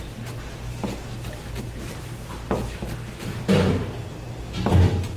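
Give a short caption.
Large kitchen knife slicing a pile of leafy greens on a plastic cutting board: irregular knocks of the blade striking the board.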